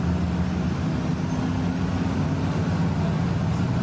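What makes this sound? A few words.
bus engine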